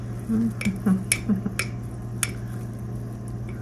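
A glass jar and a utensil click against each other about four times, sharp and short, as thick sourdough starter is scraped out of the jar. A few brief low sounds come in the first second or two.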